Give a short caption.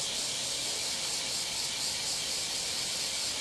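Steady high hiss.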